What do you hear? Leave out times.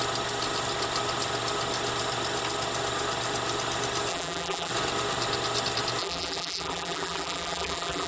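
Audience applauding briefly.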